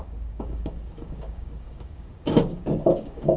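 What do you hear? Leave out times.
Cordless DeWalt impact driver run in short trigger bursts to undo the engine mounting bolts on a lawnmower deck. There are about twenty brief bursts in two runs.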